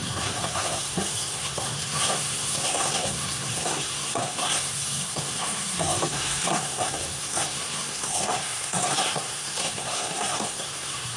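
Chopped tomatoes and onion sizzling in oil in a kadai, salted so the tomatoes break down, while a perforated steel ladle stirs them, scraping and clinking against the pan in quick, irregular strokes over a steady frying hiss.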